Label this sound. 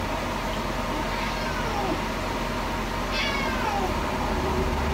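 cat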